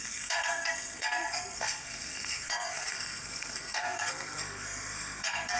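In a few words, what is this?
frying food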